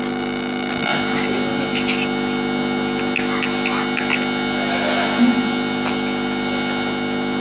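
Steady electrical mains hum, with a few light clicks of plastic building blocks being handled on a table.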